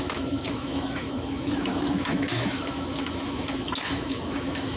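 Scattered clicks and knocks of a countertop blender being handled and set on the counter, its glass jar and plastic base knocking, the loudest knock about four seconds in. A faint steady hum runs underneath.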